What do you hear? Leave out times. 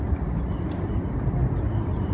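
Hard plastic wheels of a large wheeled trash cart rolling on a concrete sidewalk, giving a steady low rumble with light clicks and knocks.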